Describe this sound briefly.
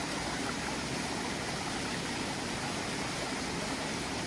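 Water of a shallow, rocky stream running over stones.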